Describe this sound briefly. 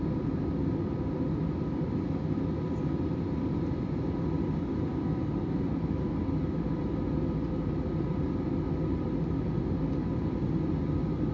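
Steady cabin noise of a jet airliner in flight, engine and airflow heard from a window seat over the wing, with a faint steady whine running through it.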